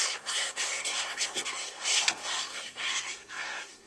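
A spoon stirring couscous, water and seasoning in the pot of a Ninja Cooking System, scraping against the pot in quick, irregular strokes.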